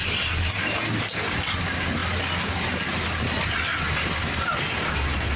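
Toyota 1NZ-FE four-cylinder engine in a stripped Lada VAZ 2105 running steadily while driving slowly over a rough dirt road, its note dropping slightly about four and a half seconds in, over a constant rattling road noise with a few sharp clicks.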